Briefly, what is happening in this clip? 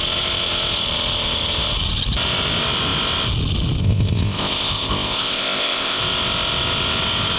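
Off-road trophy truck engine running hard at speed on a dirt road, its pitch rising and falling with throttle and gear changes, over a steady rushing noise.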